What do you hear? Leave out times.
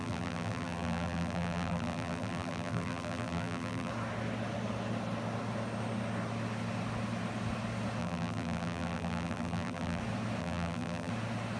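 Steady hum and even rush of air from a 25 kW air-cooled induction heating power source and its forging inductor, running continuously while steel trowel blanks heat in the coil. A low hum holds the same pitch throughout.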